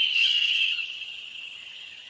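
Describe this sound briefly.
Eagle calling: a series of high, whistled cries, many sliding down in pitch, in short groups with pauses between.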